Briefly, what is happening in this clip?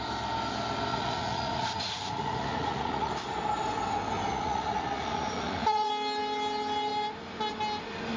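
Twin WDG-4 diesel-electric locomotives with EMD two-stroke engines approaching and passing at the head of a loaded coal freight, their rumble growing louder as they near.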